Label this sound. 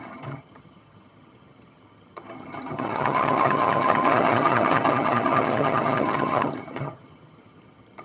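sewing machine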